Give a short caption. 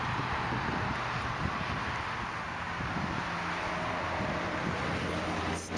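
A Volkswagen 1.8-litre turbocharged four-cylinder engine idling steadily under the open hood.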